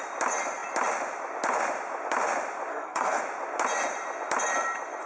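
A string of about eight pistol shots, roughly one every two-thirds of a second, each echoing off the range.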